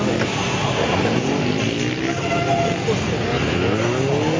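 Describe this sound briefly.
Motorcycle engines running loud, the revs climbing in repeated rising sweeps as a bike accelerates hard.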